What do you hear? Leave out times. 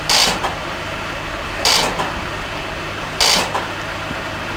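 The Colossus computer's electric typewriter printer printing out results: a rapid clatter of type strikes.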